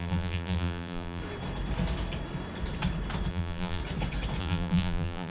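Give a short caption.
Typing on a computer keyboard: short, irregular key clicks.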